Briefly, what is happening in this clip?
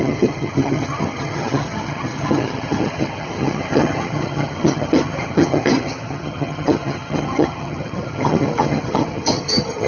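Suburban electric multiple-unit train running, its wheels clattering over rail joints in an irregular run of knocks.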